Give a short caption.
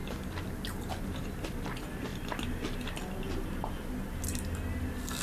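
Close-miked eating of crispy breaded fried food.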